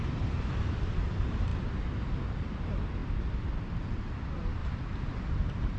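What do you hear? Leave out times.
Wind buffeting the microphone with a low rumble over a steady hiss of ocean surf.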